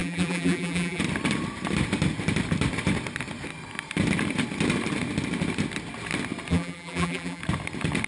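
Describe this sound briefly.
Fireworks show: a rapid, continuous barrage of firework bursts, with crowd voices underneath.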